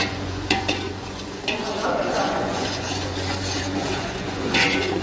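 Metal spoon stirring and scraping browned onions frying in oil in a large aluminium pot, with the oil sizzling. The spoon knocks and scrapes against the pot several times, over a steady low hum.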